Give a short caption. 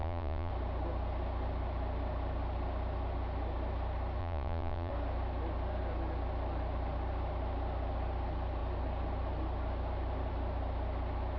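2003 Caterpillar C12 inline-six diesel engine running steadily at idle.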